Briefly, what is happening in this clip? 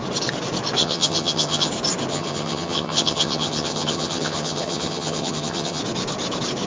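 Sharpie marker scratching over corrugated cardboard, worked on its broad side in quick back-and-forth strokes to thicken a line.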